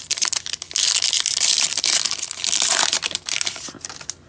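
Foil trading-card pack wrapper being torn open and crinkled: scattered crackles, then a dense crinkling for about two seconds, dying away to a few faint rustles near the end.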